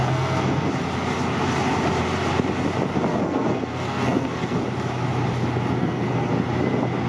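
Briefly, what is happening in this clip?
Hitachi Zaxis 520 hydraulic excavator's diesel engine running under load, a steady heavy drone with a constant low hum, as the machine digs and swings to load a dump truck.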